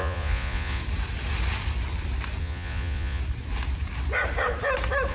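Short animal calls: one at the start, then a quick run of about five about three and a half seconds in, over a steady low rumble.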